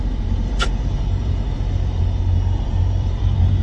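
Steady low rumble of a Peterbilt semi truck's diesel engine idling, heard inside the cab, with one short click a little under a second in.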